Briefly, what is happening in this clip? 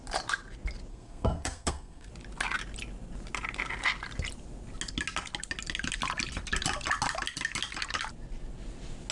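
Kitchen utensils and dishes clinking and knocking during food preparation: many short clatters and taps.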